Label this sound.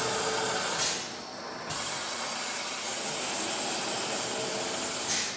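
tape cutting machine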